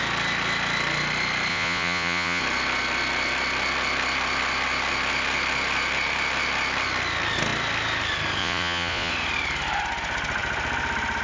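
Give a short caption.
Lifan KP460E 20 hp engine running with the straight-cut spur gears of the homemade gear-type reverse gearbox whining.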